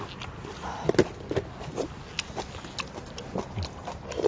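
Eating sounds: chewing and lip smacks, with scattered light clicks and ticks of spoons against metal rice bowls.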